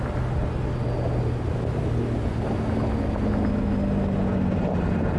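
A steady engine drone. A second, higher tone joins about three seconds in and drops away near the end, with a few faint clicks over it.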